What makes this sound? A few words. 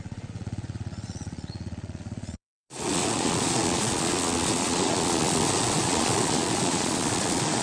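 floodwater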